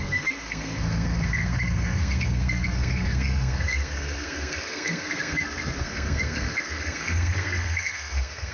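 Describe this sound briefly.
Safari vehicle driving along a rough dirt forest track: the engine runs with its note shifting as it speeds up and slows, over tyre and body noise, with frequent short high squeaks or chirps.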